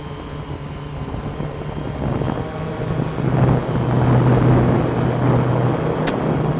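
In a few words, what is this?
quadcopter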